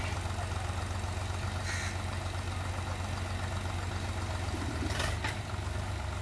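Heavy diesel engines of a JCB backhoe loader and a tractor stuck in mud running steadily with a deep, pulsing throb. A short noisy burst comes about four and a half seconds in.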